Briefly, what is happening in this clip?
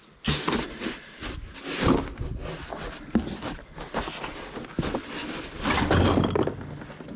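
Scrap being handled: knocks, clatters and thuds come in several bursts.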